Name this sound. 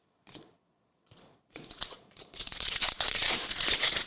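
card pack wrapper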